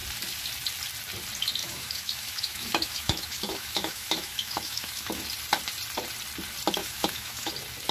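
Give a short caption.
Garlic and onion sizzling in hot oil in a pan as they soften and brown.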